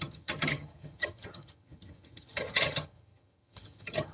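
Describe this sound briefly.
Screw-type brake caliper piston compressor being wound by hand against a rear disc brake caliper to push the piston back. It makes irregular small metallic clicks and scrapes from the turning threaded rod and the tool shifting on the caliper.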